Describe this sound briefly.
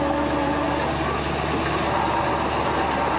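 Heavy deck machinery on a tuna fishing vessel, running loud and steady while the net full of tuna is hauled aboard. Whining tones rise over the din and fade again.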